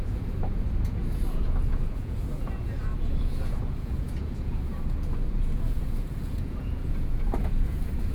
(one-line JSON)
{"title": "South Xizang Road, Shanghai - Line 8(Shanghai Metro)", "date": "2013-12-01 13:04:00", "description": "from Laoximen Station to South Xizang Road Station, Binaural recordings, Zoom H6+ Soundman OKM II", "latitude": "31.21", "longitude": "121.48", "altitude": "11", "timezone": "Asia/Shanghai"}